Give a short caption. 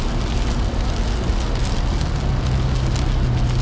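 Car cabin noise on a rain-soaked highway: a steady hiss of tyres on wet pavement and rain on the windshield over a low engine and road drone. The drone steps up and down in pitch a few times.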